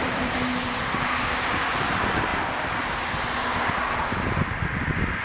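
Road traffic passing close by: a heavy lorry going past with a steady engine tone that fades out about one and a half seconds in, then a car going by, with a constant rush of tyres on asphalt.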